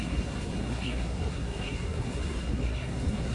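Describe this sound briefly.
A steady low rumble.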